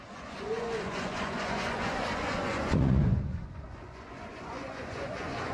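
Ground fireworks burning with a dense crackling hiss as they spray sparks, then one sharp, loud firecracker bang about two and a half seconds in.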